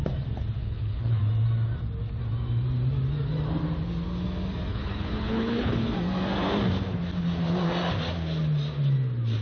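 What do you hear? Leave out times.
A race car's engine driven hard through a slalom course, its note climbing under acceleration and dropping for braking and gear changes.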